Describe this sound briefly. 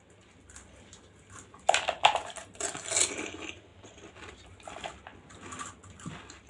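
Close-up eating of pani puri: crisp puri shells crunching as they are bitten, with wet chewing and a metal spoon clinking.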